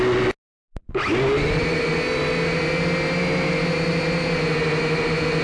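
Syma drone's electric motors and propellers whining steadily, heard close up through the drone's own camera microphone as it takes off and climbs. The whine rises in pitch at the start, drops out for about half a second about half a second in, then comes back and holds at a steady pitch.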